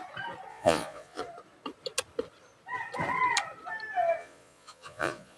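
A rooster crows once, a long rising-then-falling call, starting about halfway through. Around it come close sharp clicks and crunches of a man chewing unripe mango, the loudest click about half a second in.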